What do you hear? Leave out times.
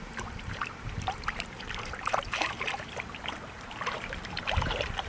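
Water splashing as a released largemouth bass thrashes free of the hand and swims off through shallow water, with a run of small splashes and drips.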